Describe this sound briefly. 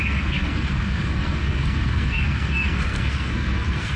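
Short warbling bird chirps come in a few separate phrases over a steady low rumble of outdoor noise.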